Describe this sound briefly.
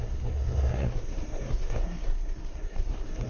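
Car driving, with steady engine and road rumble heard from inside the cabin.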